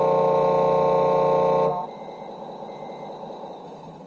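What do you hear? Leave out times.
Horn blasts from an RC model vehicle's sound module: a short honk.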